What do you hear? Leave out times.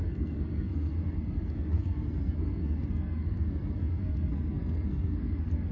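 Steady low rumble inside the cabin of a Boeing 737-900ER taxiing after landing, its CFM56 engines at idle.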